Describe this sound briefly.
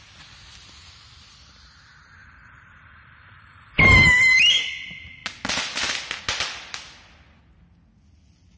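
Firework rocket's lit fuse hissing.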